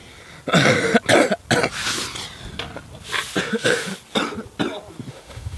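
A man coughing hard in a string of bouts and clearing his throat as he picks himself up after a fall onto concrete. The coughing starts about half a second in and dies down near the end.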